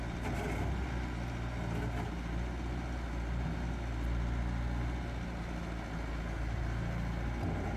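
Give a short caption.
Bobcat T595 tracked skid steer's diesel engine running steadily while the loader is worked.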